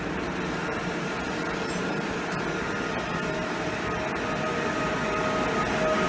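PESA Elf electric multiple unit EN76-006 pulling away from a standstill. About three and a half seconds in, a steady electric drive whine sets in and grows louder as the train gathers speed.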